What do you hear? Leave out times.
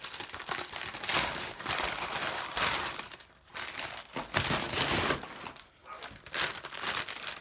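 Paper packaging and a plastic food packet crinkling and rustling as they are handled and pulled open, in irregular crackles with a couple of short pauses.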